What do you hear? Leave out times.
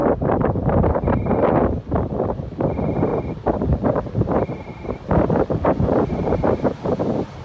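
Green JR 113 series electric train running along the platform.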